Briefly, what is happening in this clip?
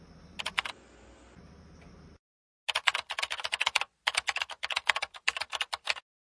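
Typing on a computer keyboard: two short clusters of keystrokes over a faint steady hum.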